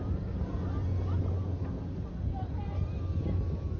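Wind buffeting a phone microphone as it swings through the air on a fairground ride, a steady low rumble, with faint voices in the background.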